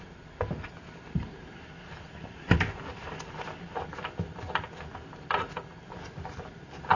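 Plastic toilet-seat mounting nut being worked by a gloved hand: faint, scattered clicks and scrapes of plastic against porcelain, the sharpest click about two and a half seconds in.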